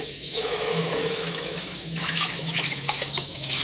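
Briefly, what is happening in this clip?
Watery passion fruit mixture splashing and trickling as a metal spoon stirs it through a plastic sieve into the container below.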